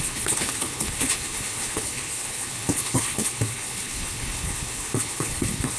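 A kitten moving around inside a cardboard box, making irregular soft thumps and taps against the cardboard in three short flurries.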